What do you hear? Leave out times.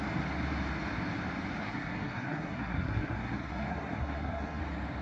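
Freight train of tank wagons rolling away along the track: a steady rumble of wheels on rails, slowly fading as it recedes.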